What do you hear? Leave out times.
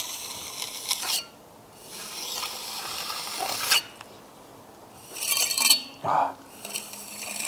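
Steel tip of a pointed trowel scraping along fresh mortar joints in rough brickwork, shaping a bird's beak (double strike) pointed finish and scraping off the excess mortar.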